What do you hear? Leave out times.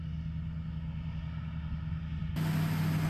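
John Deere 8320R tractor's diesel engine running steadily under load, pulling a planter, with a low, even hum.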